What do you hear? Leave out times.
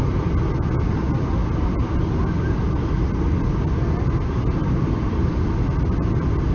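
Steady low-pitched cabin noise inside a Boeing 747-400 on landing approach: engines and air rushing over the wing with its flaps extended.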